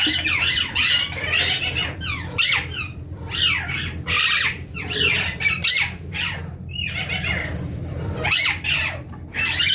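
Parrots squawking: a long run of harsh, repeated calls, often falling in pitch and coming about one or two a second, over a faint steady hum.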